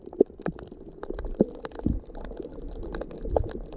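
Muffled underwater sound from a camera held below the surface of shallow sea water: a low gurgling rumble with irregular sharp clicks and pops scattered through it.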